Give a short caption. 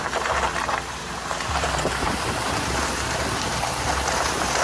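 Pickup truck's tyres rolling over a gravel road: a steady crunching rush dense with sharp ticks of loose stones, over a low road and engine rumble.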